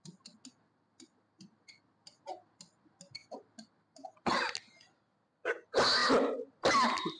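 A man coughing and clearing his throat about four times in the second half, the loudest coughs close together. Before that there are only faint light ticks, as of a marker writing on the board.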